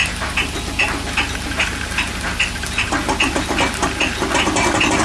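L-9 thermoacoustic engine toy running after a nudge start: faint, regular ticking about two or three times a second from its single piston and wire-linked flywheel. From about halfway it is joined by faster clicking that grows louder.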